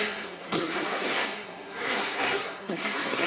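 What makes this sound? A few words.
rasp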